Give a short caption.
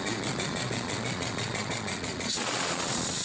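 Pneumatic tyre bead press on a truck wheel.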